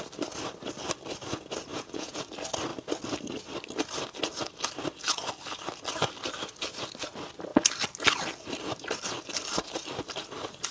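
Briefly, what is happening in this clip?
Powdery frost crunching under a metal spoon as it scrapes and scoops through a box of frost, with crisp bites and chewing of frost mouthfuls; dense, irregular crackles with occasional sharper crunches.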